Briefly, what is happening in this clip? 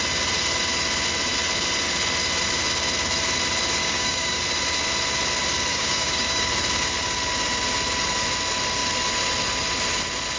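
UH-60 Black Hawk helicopter heard from inside the cabin in flight.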